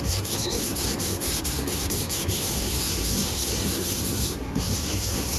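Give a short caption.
Hand sanding of a primed spot on a car bumper with sandpaper on a flexible rubber pad.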